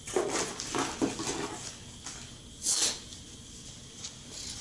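Soft rustling and movement noises of a person stepping about and handling the laptop's cardboard packaging, with a short loud rush of noise about three seconds in.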